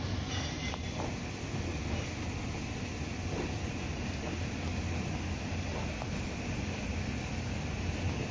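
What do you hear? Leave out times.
Alishan Forest Railway narrow-gauge passenger train running, heard from inside the carriage as a steady low rumble of wheels on rails.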